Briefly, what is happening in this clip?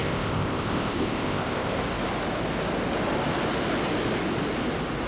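Steady rushing beach ambience of wind and sea surf.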